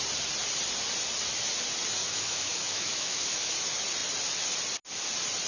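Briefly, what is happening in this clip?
A waterfall: water pouring over rock ledges, a steady, even rushing.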